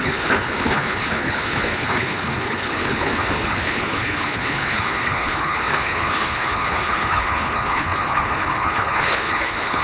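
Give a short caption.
R68 subway train running along the track: a steady rumble and hiss of steel wheels on rail.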